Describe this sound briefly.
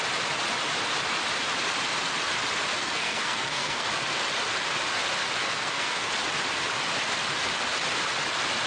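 Loud, steady rush of stream water pouring over rocks, with no let-up.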